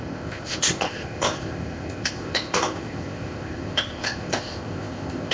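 Metal spoons clinking and scraping in small stainless steel saucepans as they are stirred: irregular light clinks over a steady low background hum.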